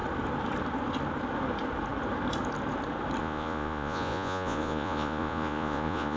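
People eating rice and curry with their hands, with faint clicks of fingers working food on plates and chewing, over a loud steady background rush.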